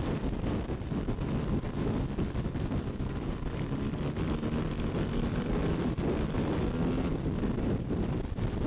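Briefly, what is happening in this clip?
Dirt bike engine heard from on the riding bike.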